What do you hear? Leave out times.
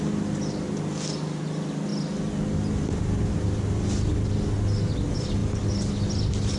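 A steady low mechanical hum with several level tones.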